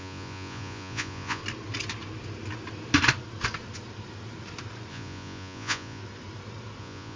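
Stainless-steel pressure cooker lid being set on the pot and turned to lock: a string of sharp metal clicks and clacks, loudest about two and a half seconds in, with a last click about five and a half seconds in.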